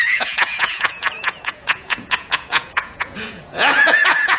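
A man laughing loudly. It opens on a high squeal, breaks into a fast run of short laughs at about five a second, and rises into another squeal about three and a half seconds in.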